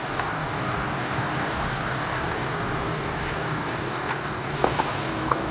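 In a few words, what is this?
truck engine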